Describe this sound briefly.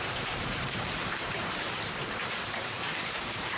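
Steady rain mixed with small hailstones falling on wet concrete steps: a constant hiss dotted with many sharp little ticks of impacts.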